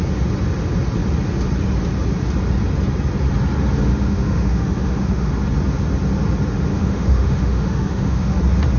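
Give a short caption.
Airliner cabin noise during the landing: a steady, loud low rumble of the engines and airflow.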